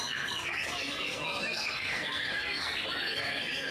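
Caged young white-rumped shamas singing together: a dense, unbroken chorus of overlapping whistles, trills and chatter from many birds at once.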